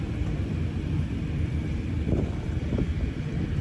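Low steady rumble of a Mahindra Thar SUV's engine running. Two short thumps come through, a little over two seconds in and again about three seconds in.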